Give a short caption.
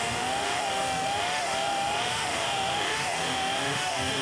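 Stihl 070 two-stroke chainsaw running at full throttle while ripping a log lengthwise into planks, its engine pitch wavering up and down under load.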